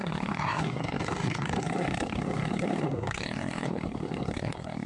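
Sport quad bike's engine running steadily as it rides, with wind noise on the microphone and a few sharp clicks near the end.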